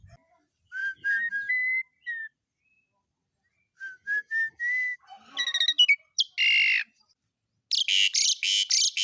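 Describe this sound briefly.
Asian pied starling singing. It starts with a run of short rising whistled notes and varied whistles and slides.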